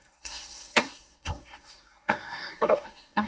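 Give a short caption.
Metal slotted spoon knocking and scraping against a plate and a steel kadai as mashed boiled potatoes are pushed into the pan: a series of short, irregular clatters.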